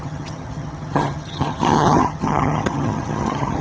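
A horse snorting: short, noisy breaths blown through the nostrils about one and two seconds in, the one around two seconds the loudest.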